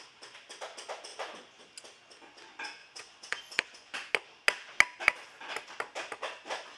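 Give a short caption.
Hand lasting of a leather boot: lasting pliers pull the suede upper over the last, with irregular sharp taps and clicks as tacks are driven in with the pliers' hammer head.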